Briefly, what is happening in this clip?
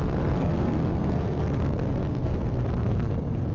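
Honda Dominator NX650's air-cooled single-cylinder four-stroke engine running under way through bends, with wind over the microphone.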